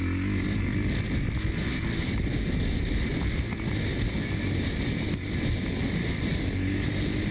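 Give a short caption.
1983 Husqvarna TC 500 motocross motorcycle running hard, its engine note rising and falling over and over as the throttle is opened and backed off.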